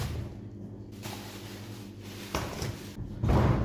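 Plastic bag rustling against a stainless steel counter, fading over the first second, then a small knock and, about three and a half seconds in, a heavy thump that fits a thick wooden chopping block being set down on the steel counter.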